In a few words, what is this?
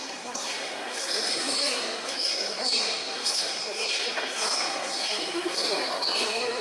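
metal ringing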